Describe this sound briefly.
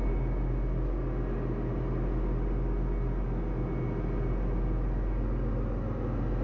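Steady low machinery hum of a ship's engine room with several constant tones, heard from inside the scavenge air receiver of the stopped main engine.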